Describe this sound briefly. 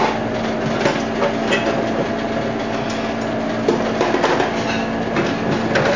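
Items being handled and moved about inside an open refrigerator, giving scattered clinks and knocks over a steady hum.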